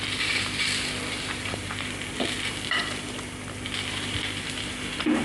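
Aloo paratha frying on a hot tawa with ghee, a faint sizzle, while a spoon spreads ghee over the top. Scattered light clicks and scrapes of the spoon, a few more of them near the end.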